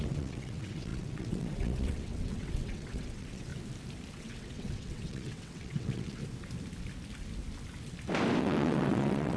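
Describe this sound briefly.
Thunderstorm.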